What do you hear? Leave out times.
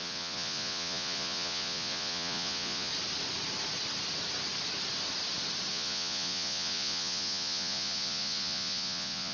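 High-speed maize sheller with a 16 hp engine running steadily while shelling maize: a loud, even mechanical noise with a strong hiss high up over a low hum.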